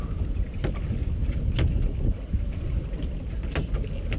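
Steady low rumble of a small open fishing boat at sea, with wind on the microphone, and a few sharp knocks on the boat, the clearest about two seconds in and near the end.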